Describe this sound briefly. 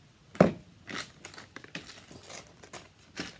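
Paper packaging handled and crinkled.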